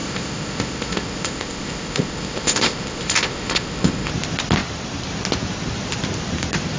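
Campfire crackling: irregular sharp snaps and pops over a faint hiss, the loudest snap about four and a half seconds in. It stops abruptly near the end.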